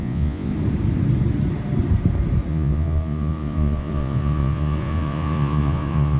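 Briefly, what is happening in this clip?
Waratah A-set electric suburban train pulling into the platform: steady electric motor whine in several tones over wheel and running noise.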